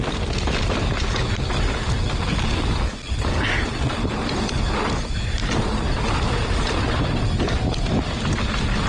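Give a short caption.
Orbea Occam H20 mountain bike descending a dirt flow trail at speed: wind buffeting the microphone, tyres rolling over dirt, and the chain and frame rattling over bumps.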